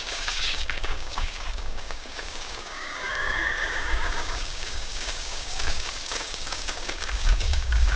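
A horse whinnies once, about three seconds in: a wavering call lasting about a second. Under it are the hiss of a garden hose spraying water and hooves shifting on gravel, with a low rumble near the end.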